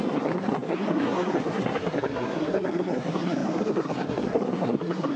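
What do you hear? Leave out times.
Steady wind and road noise of a moving car.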